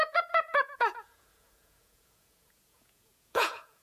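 A voice performing sound poetry: a fast run of short, high, yelping syllables, about six a second, that drops in pitch and stops about a second in. After a pause, a single breathy, hissing exhalation comes near the end.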